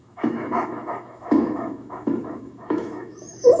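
A dog panting in a string of short breaths.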